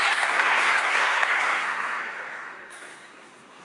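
Spectators applauding after a point in a table tennis match, the clapping dying away over the last two seconds.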